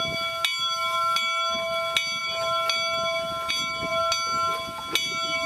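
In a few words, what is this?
locomotive bell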